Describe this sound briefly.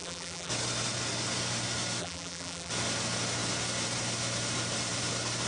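Single-engine high-wing light aircraft in cruise, its engine and propeller running steadily as heard inside the cabin: a strong low hum over an even rushing noise, with no change in pitch or level.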